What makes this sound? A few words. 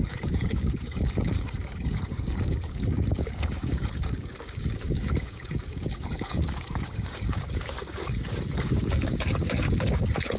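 pouring water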